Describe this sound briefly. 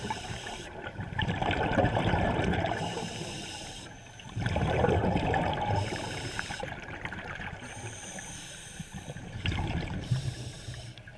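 Scuba breathing heard underwater.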